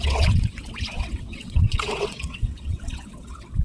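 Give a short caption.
Shallow water splashing and trickling in irregular bursts as a person wades through it and pushes a metal pot along the surface.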